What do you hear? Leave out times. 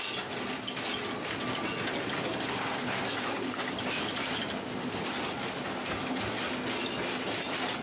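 Narrow-gauge railway carriage running along the track, heard from inside, with a steady rumble and irregular sharp clicks as the wheels pass over rail joints and pointwork.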